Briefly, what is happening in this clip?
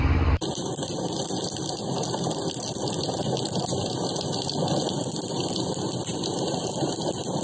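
A few faint bird chirps over near silence.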